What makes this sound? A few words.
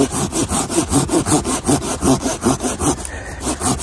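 hand saw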